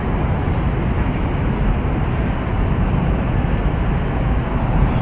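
Steady outdoor background noise, an even hiss with a low rumble and no distinct sounds standing out.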